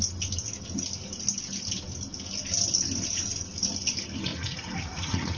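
Water running steadily from a tap into a sink, with small irregular splashes.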